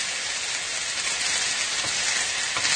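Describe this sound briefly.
Sliced chicken sizzling in hot oil in an electric skillet, stirred with a wooden spatula that now and then taps and scrapes the pan.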